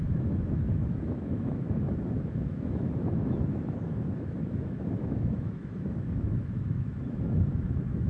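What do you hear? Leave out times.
Wind buffeting the microphone outdoors.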